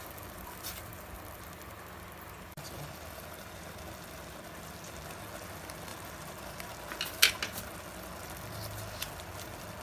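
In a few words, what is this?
plastic packet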